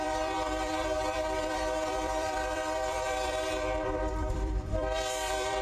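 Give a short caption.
Diesel freight locomotive's multi-chime air horn blowing in long, long, short, long blasts.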